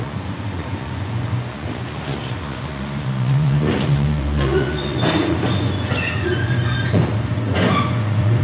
Gillette Building, Reading, Reading, Reading, UK - Loading rubble and bits of old building into a lorry
This recording was made sitting a small distance from the closed-off site wherein the old pink Gillette factory building is currently being demolished. You can hear the busy traffic on the Basingstoke Road, the dry leaves scuttling over the tarmac, and the huge lorry and machinery within the building site moving around. The big bangs are the sounds of large pieces of the building going into the truck to be taken for recycling or landfill. The lorry reverses towards the end of the recording. The levels are very low because the sounds of destruction were super loud. Every time bits of wall were dropped into the skip, the ground shook.
10 June 2015